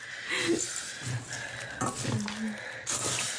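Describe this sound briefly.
Spoon stirring chatpat, dry puffed rice mixed with chopped onion, tomato and spices, in a stainless steel bowl, making a crisp rustling crackle.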